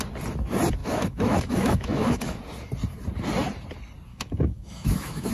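Long-pile microfibre towel rubbed firmly back and forth over a damp fabric car seat to dry it, in irregular scrubbing strokes. A few sharper, louder strokes come near the end.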